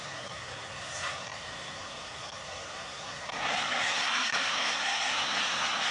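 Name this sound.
dump truck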